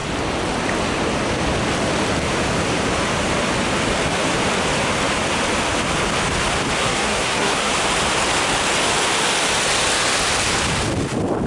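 Pacific surf washing over a flat sandy beach, a steady hiss of water with wind buffeting the microphone. Near the end the hiss grows brighter, then falls off suddenly.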